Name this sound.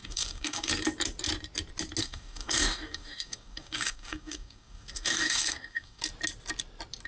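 ratchet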